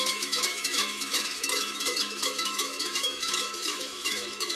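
Large cowbells hung from the belts of several kurent sheepskin costumes, clanging continuously as the wearers run and hop. The result is a loud, dense jangle of many overlapping bells.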